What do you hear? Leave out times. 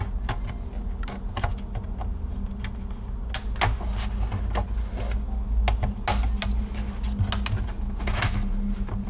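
Plastic snap-clips of an Acer Nitro AN515-54 laptop's bottom cover clicking loose as the cover is pried up along its edge, with irregular sharp clicks and small plastic knocks.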